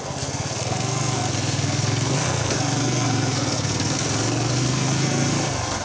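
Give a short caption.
A vehicle engine running under way along a rough dirt road.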